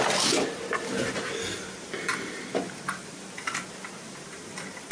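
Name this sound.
model train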